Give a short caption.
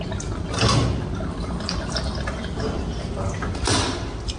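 Horizontal metal-cutting bandsaw running, with its coolant flowing, as it cuts through a metal pipe bend.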